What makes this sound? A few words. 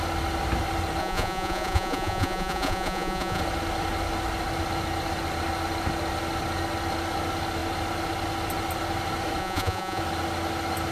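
hum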